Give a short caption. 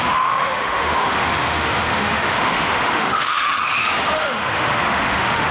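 Steady rush of freeway traffic passing at speed, with several short wavering high-pitched sounds breaking through at intervals.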